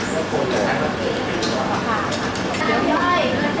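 Speech in a busy indoor food court: talking throughout, with a few light clicks that sound like cutlery on dishes.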